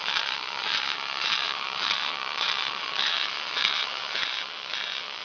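Fully automatic hard capsule filling machine running: a steady mechanical hiss that pulses in an even rhythm a little under twice a second as the turntable indexes, with light clicks.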